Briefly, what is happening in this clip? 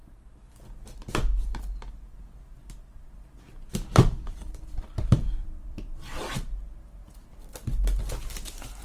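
A sealed cardboard trading-card box being cut and opened by hand: a folding knife slitting the wrap, and plastic and foil wrapping crinkling and tearing. The box and its pack knock against the table in several sharp thumps.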